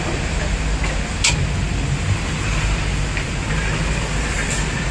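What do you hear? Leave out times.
Street background noise: a steady low rumble.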